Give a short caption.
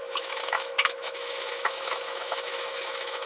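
Plastic bag crinkling and rustling as drained lotus root slices are coated in potato starch inside it.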